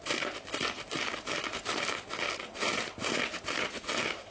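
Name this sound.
sponge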